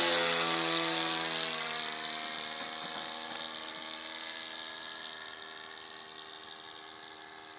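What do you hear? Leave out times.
Radio-controlled Hangar 9 Corsair model plane flying past.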